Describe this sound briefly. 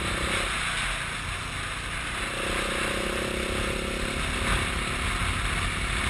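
A vehicle running, with steady road and wind noise; an engine tone swells at times.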